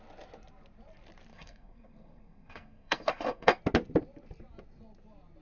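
Handling of a 2019-20 Upper Deck metal card tin and its foil card packs: a quick cluster of sharp clicks and taps about two and a half seconds in as the packs come out of the tin onto the table, and one more tap near the end.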